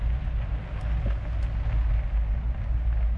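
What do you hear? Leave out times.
Mountain-bike tyres rolling over a gravel road in a pack of riders, a steady gritty hiss, over a constant low rumble of wind and vibration on the bike-mounted camera's microphone.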